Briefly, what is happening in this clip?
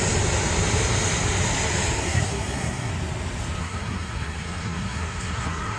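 Freight train of tank wagons and covered wagons rolling past.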